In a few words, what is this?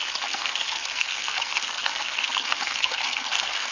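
stream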